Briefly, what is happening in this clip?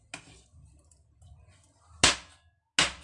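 A knife chopping through roasted pork head onto a cutting board.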